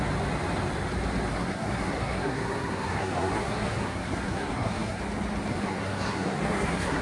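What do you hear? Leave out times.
CBI 6400 CT horizontal grinder, a 1050-horsepower tracked machine, running under load while grinding scrap wood: a steady engine drone with grinding noise.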